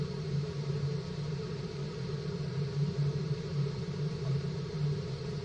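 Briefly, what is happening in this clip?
Steady low machine hum and rumble from a fish-tank's water circulation equipment, with several constant tones above it and no change throughout.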